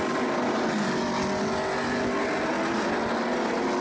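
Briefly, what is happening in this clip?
A field of NASCAR stock cars with V8 engines runs at low, steady speed in a line behind the pace car.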